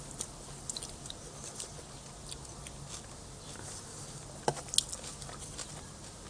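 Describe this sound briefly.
A man eating from a wooden spoon: close mouth sounds of chewing and lip-smacking, with scattered short sharp smacks.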